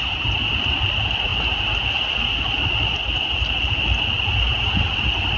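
Chorus of frogs calling at night, a steady high-pitched chorus that never lets up, over a low rumble from the microphone.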